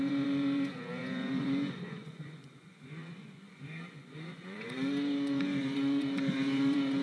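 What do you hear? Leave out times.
Polaris RMK snowmobile's two-stroke engine revving in repeated rising bursts and steady pulls as the sled ploughs through deep powder.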